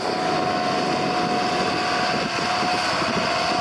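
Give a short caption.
John Deere front-loader tractor's diesel engine running as it works.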